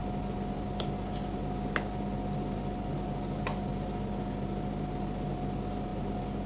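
Someone eating ripe mango off a ceramic plate: soft wet chewing and a few sharp clicks of a metal fork against the plate in the first half, over a steady background hum.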